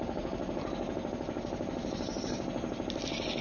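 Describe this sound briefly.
A small engine running steadily with a fast, even throb.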